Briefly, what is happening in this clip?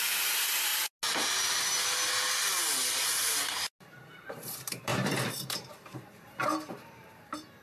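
Angle grinder with a sanding disc sanding a wooden frame: a steady high hiss over the motor's hum, which wavers in pitch as the disc is pressed on the wood.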